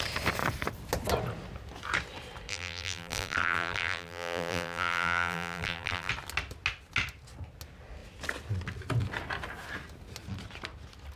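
Paper Monopoly money and property cards being handled on a wooden table: irregular rustling with scattered light clicks and taps.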